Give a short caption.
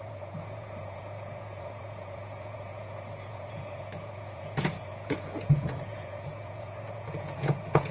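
Trading card boxes and a plastic card holder being handled and set down on a table.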